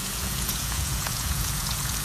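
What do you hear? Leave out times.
Chicken breast pieces shallow-frying in hot coconut oil in a pan: a steady sizzle with many scattered pops and crackles.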